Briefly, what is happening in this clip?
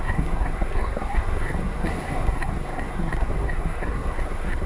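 Steady low rumble of road and engine noise from a moving car.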